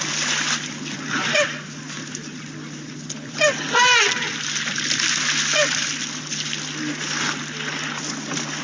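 A few short animal calls, the loudest about three and a half seconds in, each rising and falling in pitch, over a faint steady hum.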